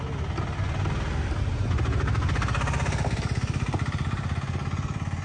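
A small vehicle engine running close by with a rapid, even pulsing beat, growing louder to a peak about halfway through and then easing off, as when it passes. A few faint knocks sound over it.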